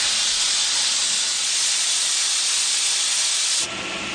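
Steam escaping under pressure in a loud, steady hiss that cuts off abruptly near the end. A quieter steady running of machinery with a faint thin whine is left underneath.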